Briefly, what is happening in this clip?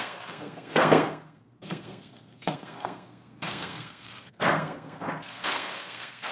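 Paper shopping bags and tissue paper rustling and crinkling as they are unpacked and handled, in several loud bursts.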